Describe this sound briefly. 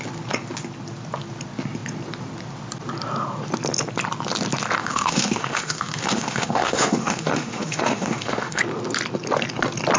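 Close-miked chewing of cheese-sauce-dipped croissant-crust pepperoni pizza: wet mouth smacking and crunching in quick, dense clicks.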